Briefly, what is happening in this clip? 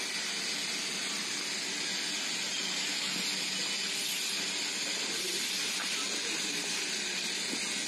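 Steady outdoor background hiss with no clear source.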